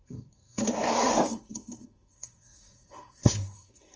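Clear plastic protective wrap being peeled off an AirPods Pro charging case. The film crinkles and rustles for about a second, with small crackles after, and there is one sharp click a little before the end.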